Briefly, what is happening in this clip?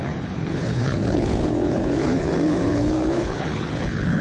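Several pit bike engines, the rider's own and a pack of others close around it, revving hard and dropping back again and again as they accelerate off a race start. The pitch keeps climbing and falling through the gears.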